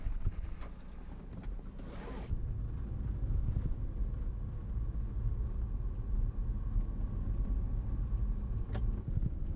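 Subaru Sambar kei truck driving, its small engine and road rumble heard from inside the cab as a steady low drone, with a short hiss about two seconds in and a click near the end.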